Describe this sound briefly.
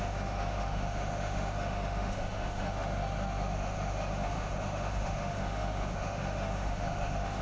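Volvo B9TL double-decker bus's six-cylinder diesel engine running with a steady drone, heard from inside on the upper deck.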